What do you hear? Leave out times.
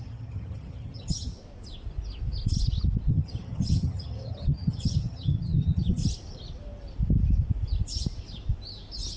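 Small birds chirping again and again outdoors, with low gusts of wind rumbling on the microphone now and then.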